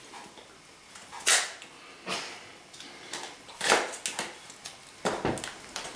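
A beer bottle's cap being pried against the edge of a hardcover book: a handful of short, sharp knocks and scrapes, spaced a second or so apart.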